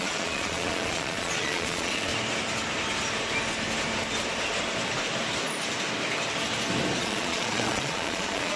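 Inclined steel slat-chain conveyor of a cardboard baler line running and carrying loose cardboard, giving a dense, even mechanical noise with a faint steady hum under it.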